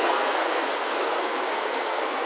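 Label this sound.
bird flock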